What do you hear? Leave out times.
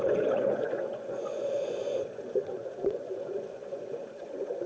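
Scuba diver breathing through a regulator.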